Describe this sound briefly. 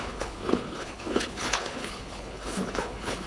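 Close-up biting and crunching of frosty pink frozen ice chunks.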